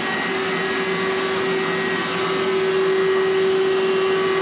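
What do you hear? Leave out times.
Hoover SteamVac Widepath carpet cleaner running steadily, its motor giving a constant whine at one pitch over a rushing suction noise.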